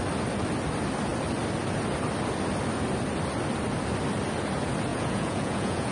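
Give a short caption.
Steady, even rushing noise, with no distinct calls, knocks or other events standing out from it.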